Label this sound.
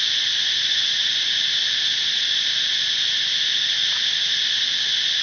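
insects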